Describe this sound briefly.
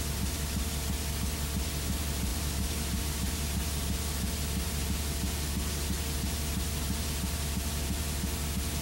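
Steady electrical hum with a layer of hiss and a fast, even low pulsing: the noise floor of a blank stretch of recording, with no programme sound.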